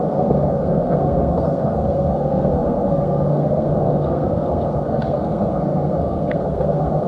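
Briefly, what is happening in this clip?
Steady muffled underwater rumble heard through a submerged camera, with a few faint scattered ticks.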